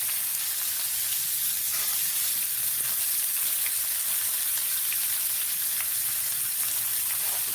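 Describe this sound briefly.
Sliced onions sizzling steadily in hot oil in a kadai, just added and being stirred with a metal spatula, with a few faint scrapes of the spatula against the pan.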